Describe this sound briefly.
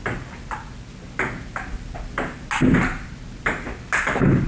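Table tennis rally.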